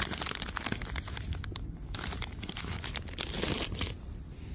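Plastic soft-lure packet crinkling and rustling as it is handled and opened to take out a silicone curly-tail grub; the crackling stops about four seconds in.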